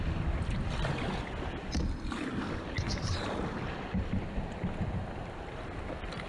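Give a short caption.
Fast river water rushing through a riffle around a kayak, with wind buffeting the microphone. A few short splashes and knocks break through.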